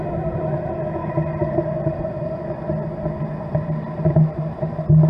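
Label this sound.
boat engine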